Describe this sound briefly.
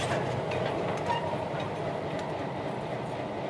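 Slow freight train, a pair of EMD MP15 switcher locomotives with an empty centerbeam flatcar, rolling past.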